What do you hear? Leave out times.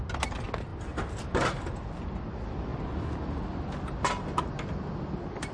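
Drinks vending machine being worked.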